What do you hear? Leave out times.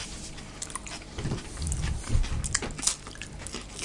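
Close-up biting and chewing of pide kebab with crisp bread, a string of short crunches.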